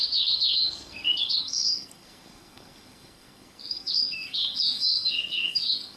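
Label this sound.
songbird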